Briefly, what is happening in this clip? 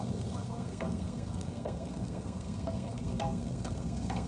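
Cubes of bull liver sizzling steadily on a large flat griddle.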